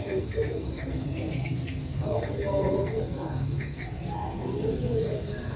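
Crickets chirping: a steady high trill with a higher chirp repeating about once a second.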